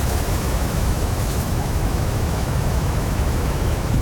Changhua County, Taiwan - At the beach
The sound of the wind, Cold weather, Birds sound, Windy, Zoom H6